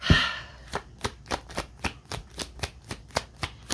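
A deck of cards being shuffled by hand: one sharp knock with a brief riffle near the start, then an even run of light card slaps, about four a second.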